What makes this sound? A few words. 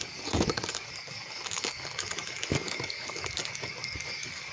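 insects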